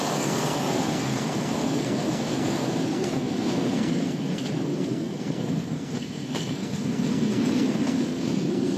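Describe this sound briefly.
Sri Lanka Railways Class S14 diesel multiple unit running at speed, heard from the side of the moving train.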